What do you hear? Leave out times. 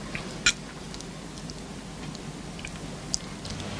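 Cutlery clinking against plates at a meal.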